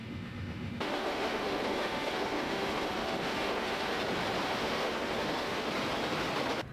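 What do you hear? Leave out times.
Diesel-electric freight locomotives running past, with engine noise and wheels on the rails. The sound comes as several short clips that cut abruptly from one to the next.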